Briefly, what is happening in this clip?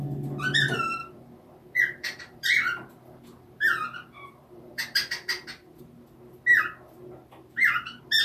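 Cockatiel giving a long series of short, separate chirping whistle calls, many falling in pitch.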